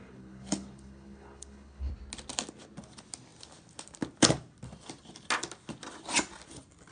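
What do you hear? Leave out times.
Snap-off utility knife slicing the packing tape along a cardboard box's seam, with scattered clicks and scrapes.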